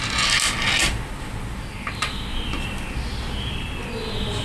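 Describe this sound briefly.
Small lead airgun pellet clicking and rattling on a wooden tabletop as it is set down.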